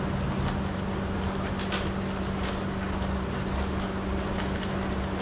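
Rain falling on a wet wooden deck: a steady hiss of rain with scattered single drop ticks, over a steady low hum.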